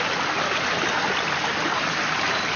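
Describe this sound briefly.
A small rocky stream flowing over and between boulders: a steady rush of water.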